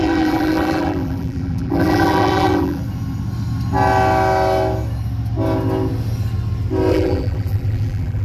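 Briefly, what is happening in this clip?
Union Pacific diesel locomotive air horn blowing a long series of blasts of varied length, with short breaks between them, for a grade crossing. Underneath is the steady low rumble of the locomotives and the rolling freight cars.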